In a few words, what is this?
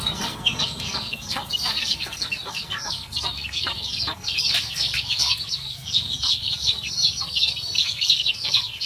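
chicks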